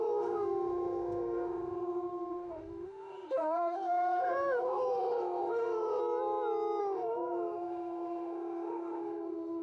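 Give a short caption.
A pack of wolves howling in chorus: several long, overlapping howls that glide slowly in pitch.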